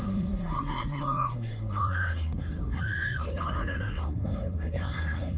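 Rotary engine in a Smart car heard from inside the cabin, its revs falling steadily over the first couple of seconds and then settling into a steady low drone. Over the engine, a woman lets out excited laughing shrieks.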